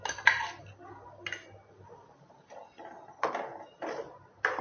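Steel mixer-grinder jar clinking against an aluminium pot as ground coconut masala is tipped in, then a ladle knocking and scraping in the pot while stirring. There are several sharp clinks in the first couple of seconds, then a few clattering strokes near the end.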